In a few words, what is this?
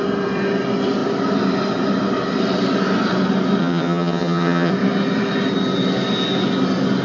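diesel locomotive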